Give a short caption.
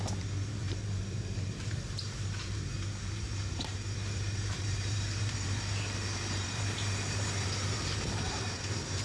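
Steady low hum of supermarket machinery, such as refrigeration or air conditioning, with a few faint scattered clicks and knocks.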